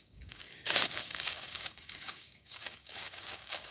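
Dry fallen leaves rustling and crunching as a gloved hand works through the leaf litter, picking mushrooms, with one louder crunch about a second in.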